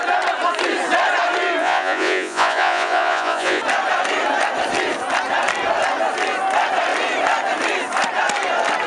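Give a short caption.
Large crowd of men shouting together, many voices overlapping at a steady, loud level.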